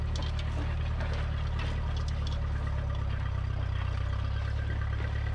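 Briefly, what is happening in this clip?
1953 Ferguson TED20's 2.1-litre four-cylinder petrol/TVO engine running steadily as the tractor pulls a two-furrow mounted plough through the soil.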